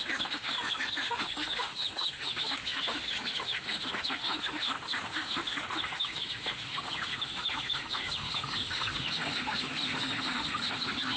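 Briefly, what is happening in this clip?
A flock of Muscovy ducks and hens feeding together: a dense, continuous rapid clicking of bills pecking and dabbling in wet feed, with hens clucking.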